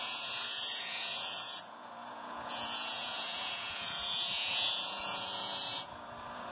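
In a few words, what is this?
grinder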